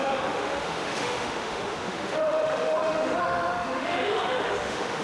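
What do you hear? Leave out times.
Shouts from players and coaches ringing around an indoor pool hall during a water polo game, over a haze of splashing water.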